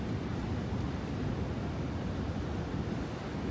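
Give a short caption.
Steady, even rush of typhoon wind over rough storm-surge water churning up a river, with no distinct events.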